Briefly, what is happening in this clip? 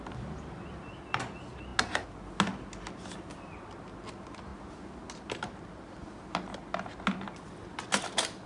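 Plastic toiletry bottles, jars and tubes being set down one at a time into a plastic tray and storage bin on a metal mesh cart shelf.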